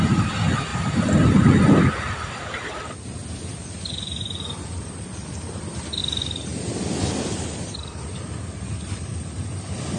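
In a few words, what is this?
wind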